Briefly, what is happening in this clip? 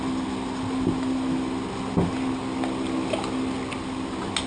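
A steady mechanical hum throughout, with a few short sharp clicks and knocks as a brake caliper housing is handled and brushed in a plastic tub of diesel.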